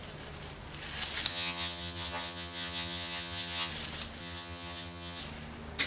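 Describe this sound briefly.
Gloved hands rubbing and scrubbing the rusty metal tube of an antique lighter during acid rust cleaning.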